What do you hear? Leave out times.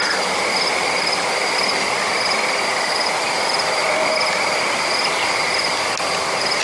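Night chorus of crickets: a steady, high, slightly pulsing trill at two pitches.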